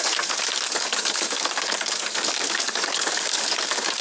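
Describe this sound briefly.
Hail and heavy rain pelting the car's roof and windshield, a dense, continuous clatter of small impacts heard from inside the car. The hail is nickel to quarter sized.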